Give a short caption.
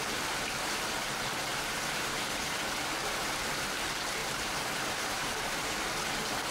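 Steady rainfall.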